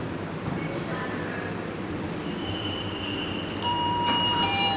monheim, sankt josef krankenhaus, aufzug
aufzugfahrt morgens
soundmap nrw: social ambiences/ listen to the people - in & outdoor nearfield recordings